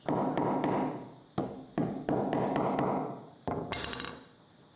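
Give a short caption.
Hand tools at work on wood.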